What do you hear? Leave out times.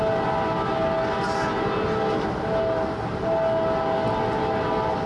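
Diesel locomotive air horn sounding two long blasts, a short one and a long one, the pattern of the grade-crossing signal.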